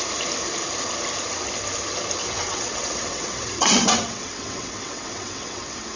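Chicken simmering in gravy in a pot, a steady soft sizzle, then a stainless steel pot lid set down on the pot with a ringing metallic clank about three and a half seconds in. After the clank the simmering is quieter under the lid, with a small clink near the end.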